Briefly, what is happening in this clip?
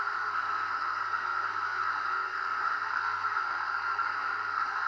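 Hornby Class 56 model locomotive's Howes V4 DCC sound chip, playing a steady, hissy diesel running sound through the model's small speaker while it stands still.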